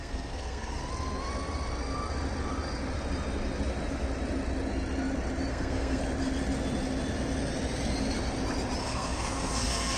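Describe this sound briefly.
Electric motors and gearboxes of radio-controlled scale crawlers whining while driving.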